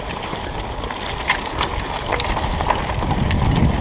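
Mountain bike rolling over a dirt trail: a steady low tyre rumble with scattered sharp clicks and rattles from the bike.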